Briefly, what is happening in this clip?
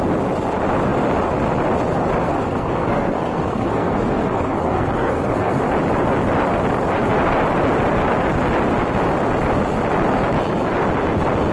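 Steady, loud rush of wind buffeting the microphone while riding a motorcycle along a highway, with road and vehicle noise underneath.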